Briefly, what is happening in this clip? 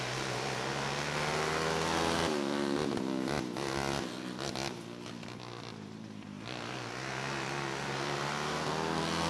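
Outlaw kart racing engines running and revving on a dirt track, the pitch rising and falling again and again as karts pass.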